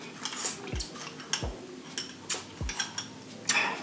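Drinking an iced drink through a straw: several low swallowing gulps, with sharp clicks of ice against the glass in between.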